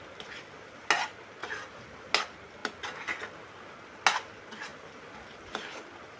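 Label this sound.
spoon stirring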